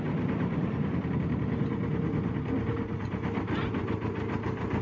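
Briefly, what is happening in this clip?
A 7¼-inch gauge miniature railway train running along its track, heard from a carriage, with its engine running steadily.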